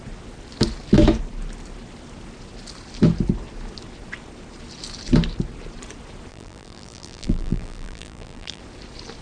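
A man chewing a mouthful of deep-fried corn on the cob close to the microphone: a few short, separate chewing sounds about every two seconds, with small mouth clicks between. The corn has no crunch.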